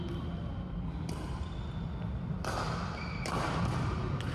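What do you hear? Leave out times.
Badminton rackets striking shuttlecocks in a rally.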